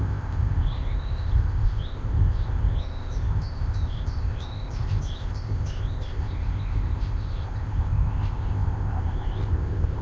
Eiche, Ahrensfelde, Germany - Grenzteich, pond ambience
ambience heard within a swampy area, call of a cuckoo (Kuckuck)
(SD702, DPA4060)